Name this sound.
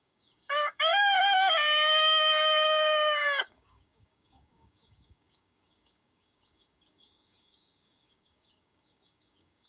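rooster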